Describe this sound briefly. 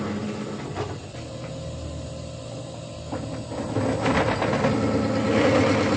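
Wood lathe spinning a hard root-and-resin vase blank while a turning tool cuts into it, a continuous rasping scrape over the lathe's running. The sound drops out briefly and changes character a few times, as the cutting moves from the outside to hollowing the inside of the vase.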